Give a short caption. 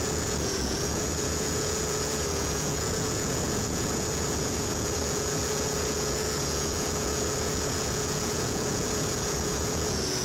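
Electric motors and rotors of an Interceptor 3.0 dual-rotor RC helicopter in flight, a loud steady whine and buzz heard close up through the onboard wireless camera's audio link, with heavy hiss.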